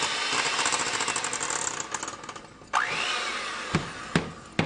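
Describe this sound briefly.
Electric hand mixer switched on and off several times.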